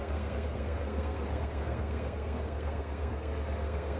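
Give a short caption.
LDH1250 diesel-hydraulic shunting locomotive and passenger coaches rolling slowly past, with the engine's steady low rumble.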